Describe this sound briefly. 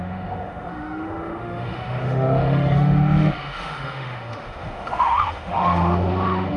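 A car on an autocross course accelerating hard.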